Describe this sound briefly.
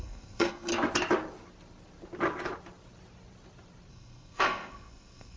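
Pliers twisting the screw cap of a thin metal can tight to seal it.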